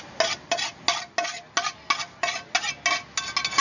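A metal spatula tapping against a metal pan again and again to knock cooked Maggi noodles out onto a plate. The taps ring and come about three a second, getting quicker near the end.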